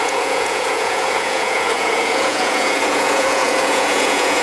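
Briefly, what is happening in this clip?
Gaggia Magenta Milk bean-to-cup espresso machine's built-in burr grinder grinding beans for an espresso shot. It makes a loud, steady grinding noise at an even level.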